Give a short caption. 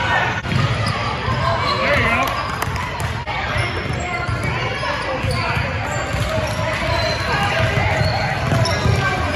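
A basketball dribbling and bouncing on a hardwood gym floor, with voices calling out throughout in an echoing hall.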